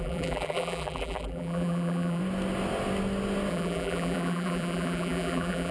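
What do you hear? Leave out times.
Suzuki Swift Sport's four-cylinder engine running hard under load, heard from inside its stripped-out cabin along with road and wind noise.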